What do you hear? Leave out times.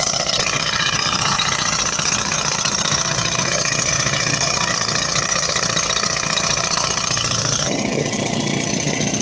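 Road-repair machinery running steadily: a portable air compressor's engine driving a pneumatic tool working on asphalt.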